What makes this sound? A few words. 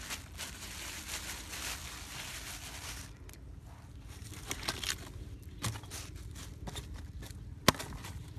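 plastic bag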